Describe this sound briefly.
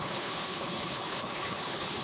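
Harbor Freight propane flame-thrower torch blasting with its turbo trigger held: a loud rushing hiss of burning propane, which sounds like a jet engine afterburner. It comes in four blasts with short breaks between.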